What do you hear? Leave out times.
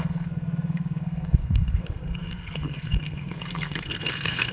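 Toy RC rock crawler's small electric motors and gearbox buzzing as it drives, with dry leaves crackling under its tyres in several short bursts.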